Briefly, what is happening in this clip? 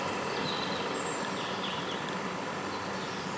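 Small birds chirping in short scattered calls over a steady low background hum that fades slowly.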